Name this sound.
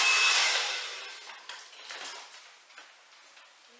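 hair dryer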